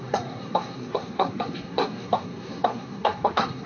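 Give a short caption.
Chalk tapping and scratching on a blackboard while writing.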